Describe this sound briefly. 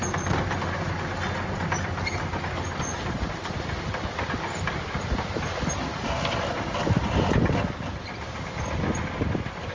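Dump truck diesel engine running while its raised tipper bed sheds a load of rock and soil, the rubble sliding and clattering out.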